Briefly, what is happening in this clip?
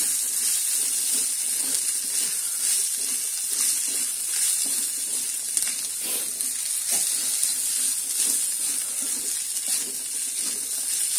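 Shredded chicken, corn and petai beans sizzling in a hot wok as a spatula stirs them, scraping and tapping against the pan again and again over a steady frying hiss.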